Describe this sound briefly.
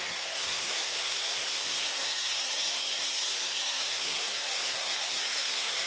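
Water rushing steadily through an open sluice gate and splashing over a low concrete weir into a small canal: a continuous, even rush with no pauses.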